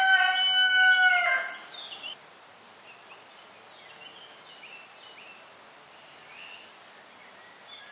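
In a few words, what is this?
rooster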